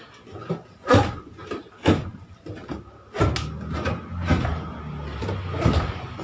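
Irregular knocks and thumps, roughly one a second, with a low hum coming in about halfway through.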